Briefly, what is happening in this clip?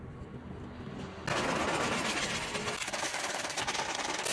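Car-wash work sounds.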